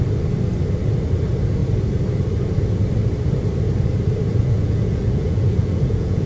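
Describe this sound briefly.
Library ambience: a steady, unchanging low rumble of room tone, with a faint thin high tone running through it.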